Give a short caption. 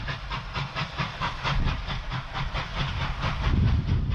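Victorian Railways K class 2-8-0 steam locomotive working hard as it approaches, its exhaust beating in a quick, steady rhythm over a hiss of steam.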